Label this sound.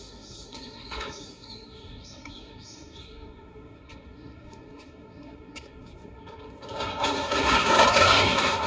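shrine bell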